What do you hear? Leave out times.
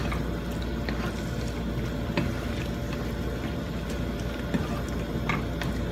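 Marinated chicken pieces sizzling steadily as they fry in a nonstick pan, cooking off their moisture.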